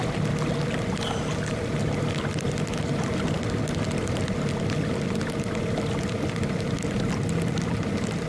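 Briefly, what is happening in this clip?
Small boat's outboard motor running steadily under way, a constant drone with a held hum, with wind and water noise over it.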